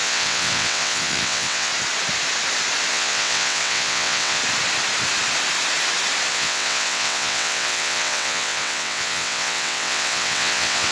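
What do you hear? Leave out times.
Engine-driven compost shredder running at speed: a loud, steady rushing noise with no clear engine beat.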